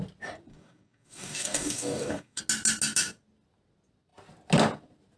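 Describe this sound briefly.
Water from a bathroom tap splashing in the sink in separate short bursts.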